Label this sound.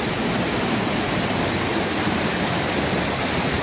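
river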